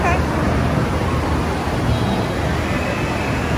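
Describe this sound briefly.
Indoor water park: a steady rush of running and splashing water from the splash-play slides, with children's voices calling out and echoing across the hall.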